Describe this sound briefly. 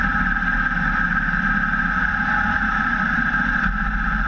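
Cruiser motorcycle riding at road speed, heard from a camera mounted low beside the front wheel: a steady engine drone mixed with wind and road noise.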